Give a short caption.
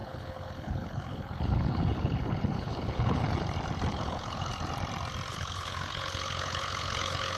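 Massey Ferguson 240 tractor's diesel engine running steadily as it pulls a disc harrow through dry ploughed soil: a constant drone with a steady whine. The sound's tone and level shift abruptly a few times.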